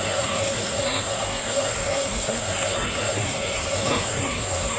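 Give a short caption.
Forest ambience.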